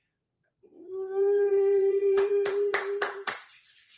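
A man's long, steady high-pitched vocal cry as he laughs, held for about two and a half seconds, with about five sharp hand claps in quick succession near its end.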